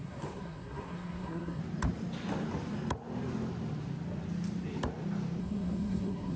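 A fish cutter's broad knife knocking sharply on a thick wooden chopping block four times, a second or two apart, while a large trevally fillet is cut. A steady low hum runs underneath.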